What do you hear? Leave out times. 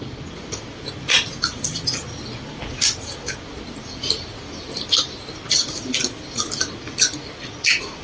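Close-miked chewing of grilled potato: sharp crunches and wet mouth clicks at an irregular pace, with quiet gaps between them.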